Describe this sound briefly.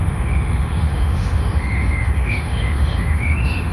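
Outdoor ambience: a steady low rumble of background noise.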